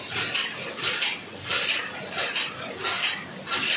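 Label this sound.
paper cup machine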